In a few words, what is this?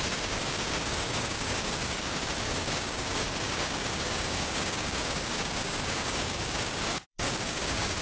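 static noise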